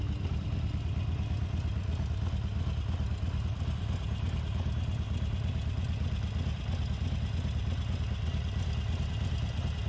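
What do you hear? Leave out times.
Harley-Davidson Sportster Forty-Eight 1200's air-cooled Evolution V-twin engine idling steadily.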